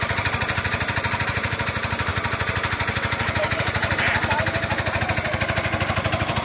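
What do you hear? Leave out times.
Small engine of a water pump running steadily with a fast, even chugging, pumping water out of a pond.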